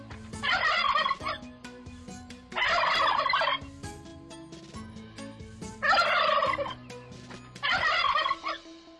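Domestic tom turkey gobbling, five loud calls of under a second each, spaced about two seconds apart.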